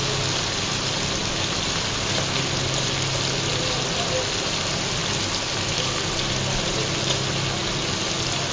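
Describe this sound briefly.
Onions and tomatoes sizzling in hot oil in a metal kadai, with a few sharp clinks of a metal spoon against the pan.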